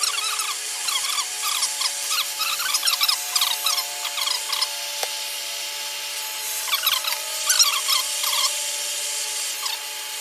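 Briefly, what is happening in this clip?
A metal spoon scraping and clinking against the inside of a small iron melting pot as it skims dirt and slag off molten scrap lead. The strokes come in short scratchy runs with pauses between them, over a steady hiss from the torch heating the pot.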